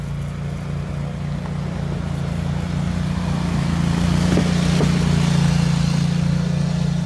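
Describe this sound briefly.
Cub Cadet garden tractor's engine running steadily under load, driving its front-mounted snow thrower.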